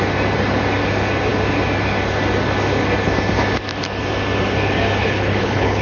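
Supor induction cooktop running at full power, its cooling fan whirring steadily over a low electrical hum, with water boiling in a stainless steel pot on it. The noise dips briefly about three and a half seconds in.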